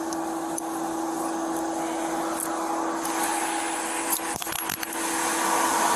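Steady mechanical hum of an idling vehicle's engine and fan, growing louder in the second half. A few sharp clicks come about three-quarters of the way through.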